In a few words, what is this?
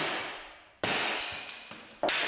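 hatchet chopping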